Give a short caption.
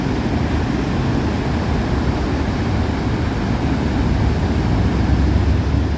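Floodwater of a swollen river pouring over a low dam and churning in whitewater below it: a steady, unbroken rushing of water.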